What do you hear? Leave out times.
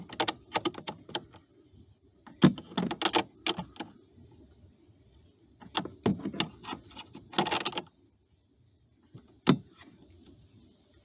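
Hard plastic trim parts of a BMW X5 E53's cabin air filter housing being handled and fitted by hand: clusters of clicks, taps and rattles with pauses between.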